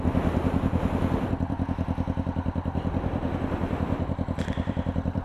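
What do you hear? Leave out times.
Motorcycle engine running in first gear, a steady fast pulsing beat as a learner rider moves off.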